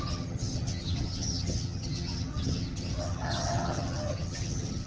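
Domestic chickens calling, with a rooster crowing about three seconds in, over a steady low hum.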